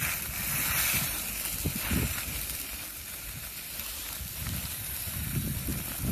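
Wind buffeting the microphone outdoors: an uneven, gusting low rumble.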